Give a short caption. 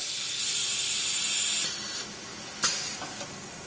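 JT-SLT-900 thermal paper slitter rewinder being started.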